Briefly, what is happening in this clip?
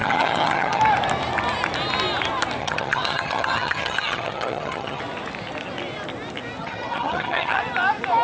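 Many high-pitched voices of youth footballers and sideline spectators calling out at once.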